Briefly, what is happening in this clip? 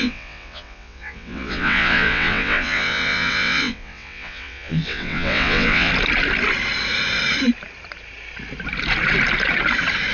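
Scuba diver breathing underwater through a regulator, heard from a helmet-mounted camera.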